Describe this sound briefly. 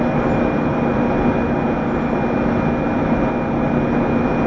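Mitsubishi Fuso PDG-AA273KAN city bus heard from inside the cabin.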